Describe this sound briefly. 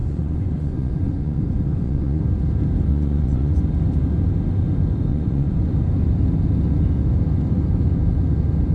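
Cabin noise of an Airbus A319-111 climbing out after takeoff, heard from a window seat over the wing.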